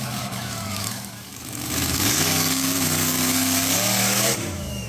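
Monster truck engine revving. The note is steady at first and dips briefly about one and a half seconds in. The revs then climb sharply and hold high, as the truck launches over a dirt mound, before dropping back near the end.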